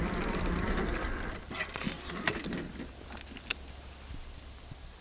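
Bicycle ridden over a dirt forest path with steady tyre and frame rumble, then coasting: the freewheel ratchet clicks in a run of sharp ticks for about two seconds as the bike rolls to a stop.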